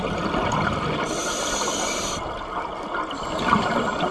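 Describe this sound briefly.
Scuba regulator breathing underwater.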